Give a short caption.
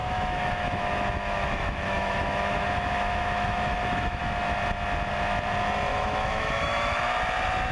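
Honda CBR954RR Fireblade's inline-four engine at track speed, its pitch climbing as it accelerates out of corners and dropping off as it slows for the next ones, several times over. Wind rushes steadily over the microphone underneath.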